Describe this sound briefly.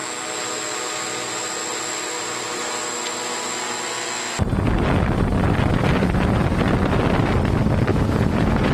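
DJI F450 quadcopter's motors and propellers hovering, a steady hum of several even tones.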